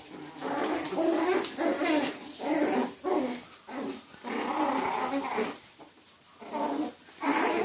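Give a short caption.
Six-week-old Bichon Frise puppies growling in play as they wrestle, a series of short growls with brief gaps between them.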